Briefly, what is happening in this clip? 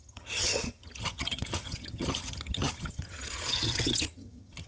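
Close-miked mouth sounds of eating noodle soup.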